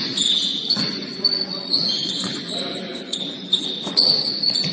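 Basketball game in a gym: a ball bouncing on the hardwood a few times, about once a second, with sneakers squeaking on the court and players' voices.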